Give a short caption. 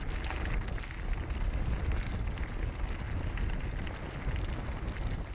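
Mountain bike rolling fast down a loose gravel track: tyres crunching and the bike rattling, with wind rumbling on the microphone and a few sharp knocks over bumps.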